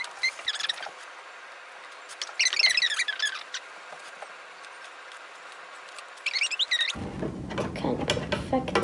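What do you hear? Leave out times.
Spatula scraping chocolate frosting out of a glass mixing bowl and spreading it on a cake: short, squeaky scrapes at irregular intervals, with quiet pauses between them.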